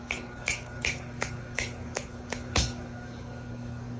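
Fingers snapping in a quick, even run of about nine snaps, roughly three a second, stopping near three seconds in.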